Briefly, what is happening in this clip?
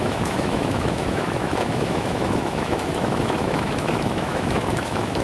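Steady lakeshore ambience: an even wash of wind and water, with scattered small ticks.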